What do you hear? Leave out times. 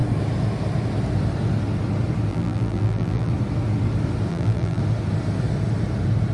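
Mercedes A-Class engine idling, a steady low hum heard from inside the cabin.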